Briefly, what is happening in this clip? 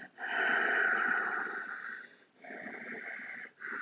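Deep, audible breathing from a person holding a reverse tabletop yoga pose: four long breaths in and out.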